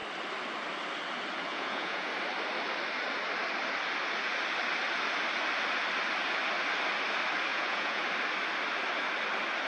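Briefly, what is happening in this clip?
Ocean surf breaking and washing up a sandy beach.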